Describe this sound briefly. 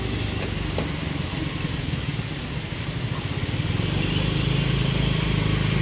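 Vehicle horn sounding.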